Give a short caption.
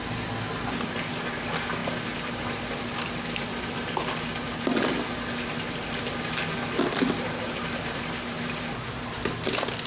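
Live clams clicking and clattering against each other as they are picked by hand from a tub of water into plastic colanders, in scattered sharp clicks with some water sounds. A steady hum runs underneath.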